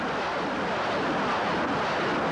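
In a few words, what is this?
gunfire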